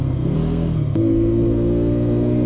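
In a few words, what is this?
motorcycle engine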